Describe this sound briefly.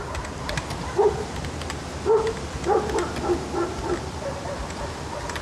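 Dog barking in short groups of barks.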